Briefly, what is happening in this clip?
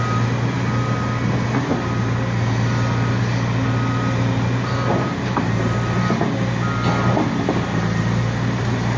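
Volvo EC210 crawler excavator's diesel engine running steadily as it digs, with occasional knocks of rock.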